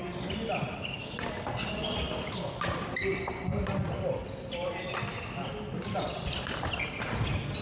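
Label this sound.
badminton shuttlecock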